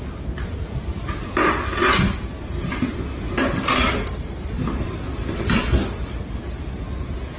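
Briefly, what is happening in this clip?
A cat sliding down wooden stairs on its back, its body bumping onto one step after another.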